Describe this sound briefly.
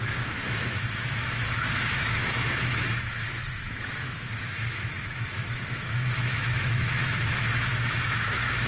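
Skis sliding and carving over packed groomed snow, with wind rushing over the camera microphone as the skier runs downhill.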